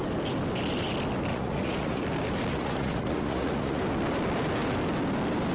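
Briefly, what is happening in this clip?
Wind buffeting the microphone on the deck of a moving boat, with the boat's engine noise underneath.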